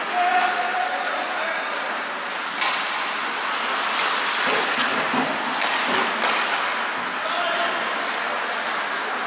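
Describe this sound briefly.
Ice hockey play in an indoor rink: puck and sticks knocking and thudding against the boards, with players' voices calling out.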